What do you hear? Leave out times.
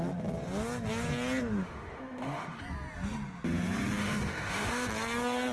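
1998 Ski-Doo 583 snowmobile's two-stroke twin engine revving hard, its pitch climbing and falling again and again as the sled is ridden and jumped through the snow.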